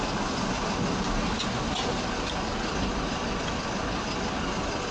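Light truck driving slowly, its engine and road noise a steady hum, with three short clicks between about one and a half and two and a half seconds in.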